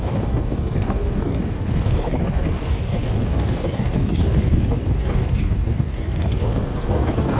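Steady, loud wind rumble buffeting the microphone of a camera riding on a mountain bike, mixed with the noise of the ride along a dirt road.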